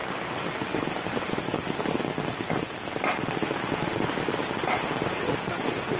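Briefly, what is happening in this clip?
Heavy tropical rain falling steadily, with frequent sharp ticks of single large drops striking close by.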